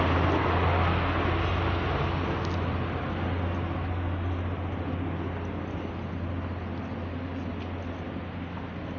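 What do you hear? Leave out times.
A motor vehicle's engine passing.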